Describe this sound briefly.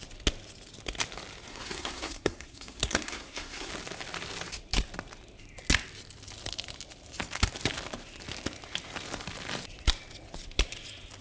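Reformed gym chalk crushed in the hands: dry, crunchy crumbling with frequent irregular sharp cracks as chunks snap and break apart.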